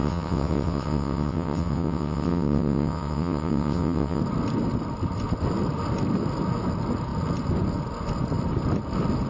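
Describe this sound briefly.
Steady, deep rushing and rumble of wind and road vibration on a handlebar-mounted GoPro Hero 2 on a moving bicycle.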